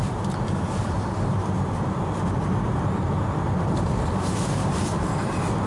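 Steady low road and tyre rumble inside the cabin of a Tesla Model 3, an electric car with no engine note, driving at town speed.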